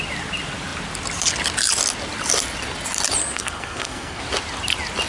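A man biting into and chewing a raw wild leek (ramp) bulb, with several crisp crunches between about one and three seconds in.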